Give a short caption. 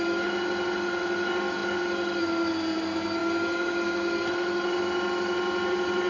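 Electric meat grinder running steadily, mincing meat through its coarse plate.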